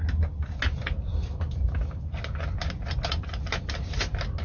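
Long Phillips screwdriver turning out the screw deep inside an airsoft M4's stock buffer tube: irregular light metallic clicks and ticks as the tool works and shifts in the tube.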